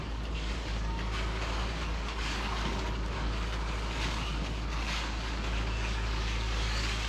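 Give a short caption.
Hitachi ZX210-6HSD demolition excavator's diesel engine running steadily under load as its demolition tool crunches into brick and concrete, with rubble clattering down now and then.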